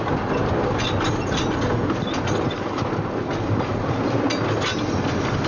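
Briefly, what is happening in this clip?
Small narrow-gauge steam locomotive under way, heard from just behind its cab: steady running noise with wheels clattering over the rails.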